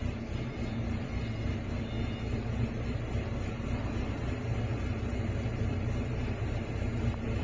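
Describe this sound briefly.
Forklift engine running steadily while it lifts and carries another forklift, a continuous low engine hum with mechanical noise over it.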